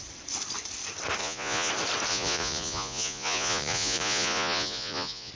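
Two dogs playing chase and wrestling in the grass: scuffling paws and rustling, with one sharper thump about a second in.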